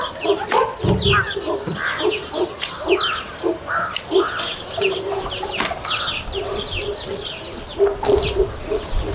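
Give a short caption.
Hand pruning shears snipping through peach tree branches, with sharp snips at irregular intervals and twigs rustling. Birds chirp and poultry cluck in the background.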